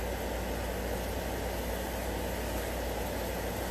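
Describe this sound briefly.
Steady buzzing of many flies over a low background rumble.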